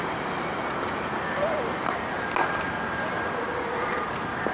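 Sharp knocks of a cricket ball and bat during net practice: two about half a second apart a couple of seconds in, the second the loudest, and a fainter one near the end.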